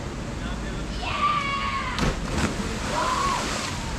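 A person jumping into a river pool: a sharp splash about two seconds in, with people's voices calling out around it over the steady rush of river water.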